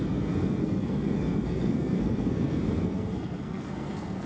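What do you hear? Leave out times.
Jet airliner cabin noise on the descent: a steady low rumble of engines and rushing air.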